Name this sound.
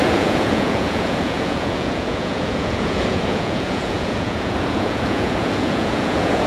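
surf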